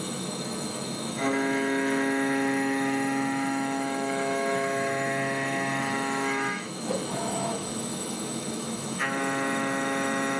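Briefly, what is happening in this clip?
Home-built CNC milling machine cutting a chamfer along a steel workpiece, its spindle at 8000 rpm: a steady, pitched milling hum.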